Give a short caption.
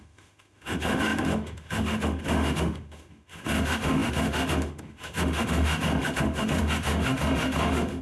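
Japanese pull saw with a replaceable Tajima blade cutting through a thin plywood sheet.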